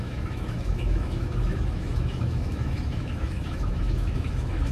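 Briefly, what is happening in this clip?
Steady trickle and splash of water from a garden wall fountain.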